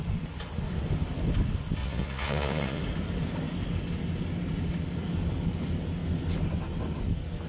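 A vehicle engine idling with a steady low hum. A brief hiss about two seconds in.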